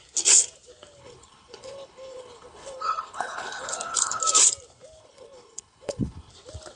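A rooster crows once in the middle, one long call of nearly two seconds, over short low calls repeating all through. A few brief, loud, noisy bursts stand out, about half a second in and right after the crow.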